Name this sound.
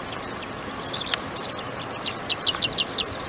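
bird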